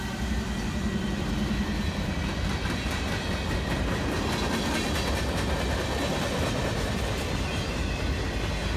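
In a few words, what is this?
freight train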